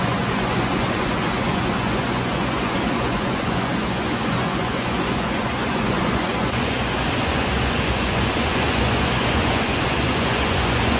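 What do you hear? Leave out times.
Heavy rain falling steadily on roofs and pavement, an even hiss.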